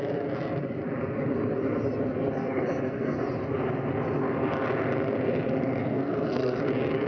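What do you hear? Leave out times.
Lockheed Martin F-22 Raptor in flight, its twin Pratt & Whitney F119 turbofan engines making a loud, steady jet noise that holds at an even level.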